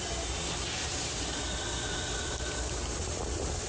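Steady low rumble with a light, even hiss, with no distinct event standing out.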